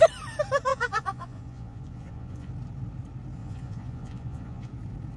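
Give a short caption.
Car engine idling with a steady low hum.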